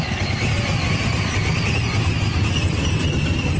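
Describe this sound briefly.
A car engine running at idle with a steady low note.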